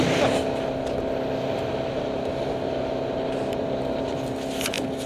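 Motorboat engine running steadily as the boat cruises over calm water, with a brief sharp click about four and a half seconds in.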